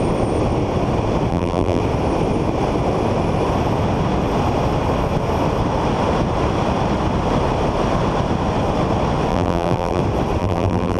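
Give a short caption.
Car driving at speed on a race track: a steady, loud rush of wind and road noise.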